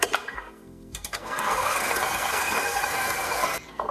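KitchenAid 7-quart stand mixer beating softened cream cheese with its flat paddle: a few clicks at the controls, then the motor runs steadily for a couple of seconds and cuts off suddenly near the end.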